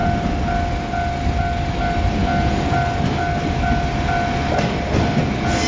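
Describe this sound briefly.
KiHa 47 diesel railcar passing close by, its diesel engine running with a low drone over the noise of wheels on rail.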